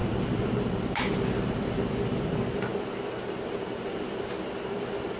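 A single sharp click of a flat iron's plates snapping shut, a little under a second in, over a faint steady low room hum.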